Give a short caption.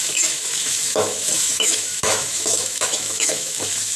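Steel spoon scraping and knocking against a wide metal pan as sliced onions and curry leaves are stirred in hot oil to soften them.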